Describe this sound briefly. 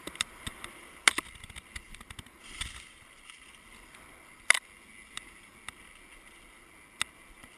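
Downhill mountain bike descending a dirt forest trail at speed: a steady rush of tyres on dirt and wind, broken by frequent sharp knocks and clatters as the bike hits bumps.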